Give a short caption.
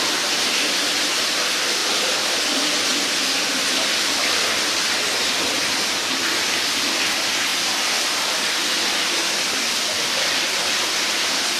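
Steady, even hiss with nothing standing out, strongest in the upper range.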